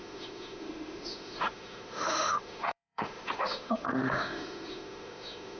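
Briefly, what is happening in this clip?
A flying insect buzzing faintly near the phone.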